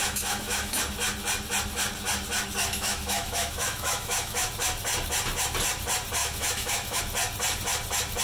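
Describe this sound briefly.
Mechanical power hammer forging a red-hot steel axe head, its ram striking in rapid, evenly spaced blows over the steady hum of the machine's motor.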